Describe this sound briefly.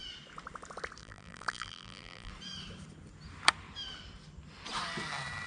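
Baitcasting reel whirring as the spool pays out line on a cast, with a falling whine.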